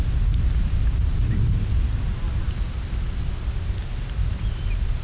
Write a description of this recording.
Desde lo alto de una pequeña colina en la encrucijada del sendero hacia Santa Perpetua se siente acercándose una tormenta.